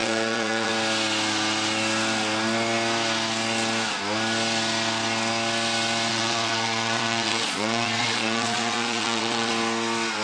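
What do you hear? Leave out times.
Petrol string trimmer's small two-stroke engine running at high revs.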